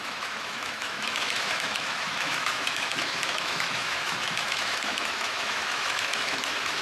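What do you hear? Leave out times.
H0-scale model passenger train running on the layout's track.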